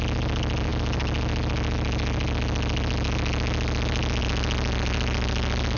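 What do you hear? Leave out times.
2009 Buell 1125R's 1125 cc liquid-cooled V-twin idling loud and steady through an aftermarket HFM exhaust.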